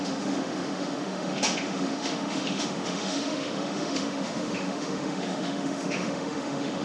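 Food frying in a pan on an electric stove: hot fat sizzling and spattering with many scattered pops, over a steady low hum. A sharp clink of the utensil against the pan about one and a half seconds in.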